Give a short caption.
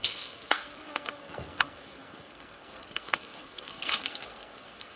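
Bamboo vegetable skewers being set down and shifted on a wire grill grate over charcoal: scattered light clicks and knocks over a faint steady hiss.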